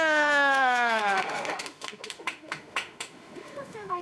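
A long drawn-out cheering "yeah" that falls in pitch, then, about two seconds in, a quick run of a dozen or so hand claps lasting about a second and a half before it goes quieter.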